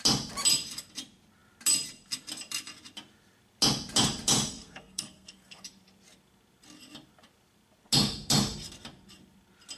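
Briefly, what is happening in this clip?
Hammer blows on a drift, knocking a pinion bearing race out of a Dodge 9 1/4 axle housing. Sharp ringing metal strikes come in short quick runs.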